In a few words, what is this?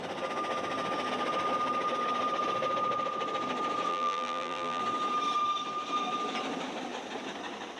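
steam locomotive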